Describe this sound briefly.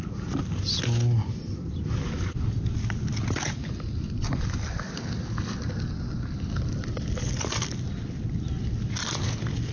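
Stones and pebbles knocking and clattering as rocks on a rocky shore are turned over by hand. Short sharp clicks come scattered and irregular over a steady low background noise.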